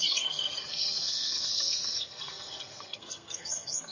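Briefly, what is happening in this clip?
Baya weavers chattering: rapid runs of high, buzzy chirps repeated again and again.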